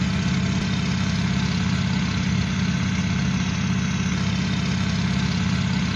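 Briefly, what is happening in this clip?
Military vehicle and aircraft engine noise in abruptly cut segments.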